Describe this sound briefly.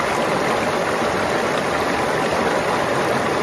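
Shallow mountain stream flowing over a bed of rocks and pebbles: a steady rush and babble of water.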